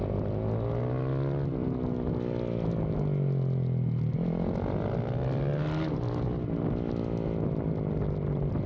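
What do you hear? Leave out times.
Yamaha YZ450FX single-cylinder four-stroke engine under hard riding on a track. Its revs climb and fall several times as the bike accelerates out of corners and slows into them.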